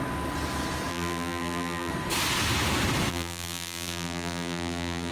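Seibu New 2000 series train's air brakes releasing while it stands at the platform: two loud hisses of air venting about two seconds in, the second shorter, over a steady high whine and low hum from the train.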